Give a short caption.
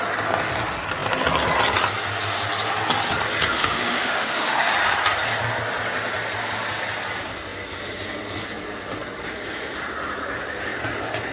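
Triang R52 Jinty 0-6-0 tank model locomotive running on OO gauge layout track.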